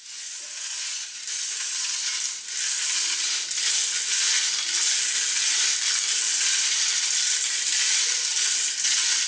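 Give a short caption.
Small black LEGO pieces rattling inside the turning plastic mixer drum of a LEGO Technic 42112 Concrete Mixer Truck and clattering down its chute into a clear bowl, in a continuous stream.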